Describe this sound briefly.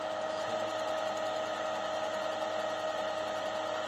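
Film projector running: a steady mechanical whirring with a constant high whine that does not change.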